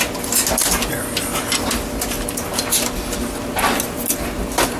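Scattered light plastic clicks and scrapes as a circuit board is worked loose and lifted out of a Sony SLV-595 HF VCR's plastic chassis.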